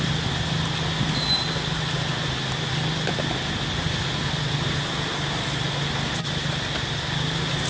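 A steady low mechanical hum over constant outdoor background noise, with a brief high chirp about a second in.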